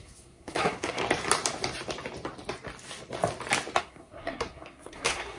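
Plastic bag of raw chicken crinkling and rustling as it is rummaged with metal tongs, with scattered light clicks and knocks.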